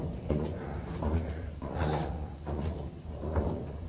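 Footsteps going down steel stairs, about two steps a second, each landing as a short knock on the treads, over a steady low hum.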